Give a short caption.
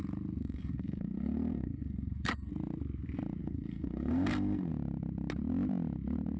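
Sport ATV engine running on and off the throttle, its pitch rising and falling, heard close from a mount on the machine. Rattling, knocking and scraping as the quad bounces over rough ground and pushes through tall grass and brush, with a few sharp clicks.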